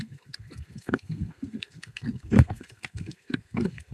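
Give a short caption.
Underwater audio from a camera filming just below the surface: irregular muffled knocks and thumps of moving water, with scattered sharp crackling clicks.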